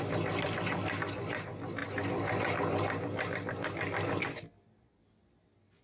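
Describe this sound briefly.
Electric meat grinder running while grinding grapes, a steady motor hum with a fast rhythmic clatter.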